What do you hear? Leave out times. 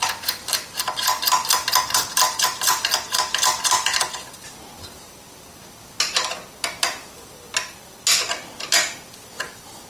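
Small metal clicks and taps from hands and a hex key working at the spark plug and plug lead of a vintage two-stroke mower engine.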